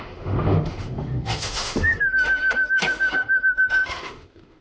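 A trilling whistle blown in one long warbling note of about two seconds, starting about one and a half seconds in: a fancier's call to bring racing pigeons into the loft. Rattling and knocks come before and during it.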